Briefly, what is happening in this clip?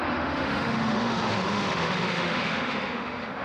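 Formation of WWII piston-engine fighters (P-38 Lightnings, a P-51 Mustang and P-47 Thunderbolts) flying past, a loud propeller-engine drone that swells and fades over about three passes, with a swooshing sweep in tone as each pass goes by.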